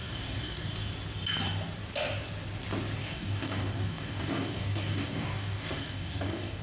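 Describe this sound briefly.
Perforated steel spoon stirring and scraping chicken pieces around a steel kadai, with the masala and freshly added ginger-garlic paste sizzling on low flame.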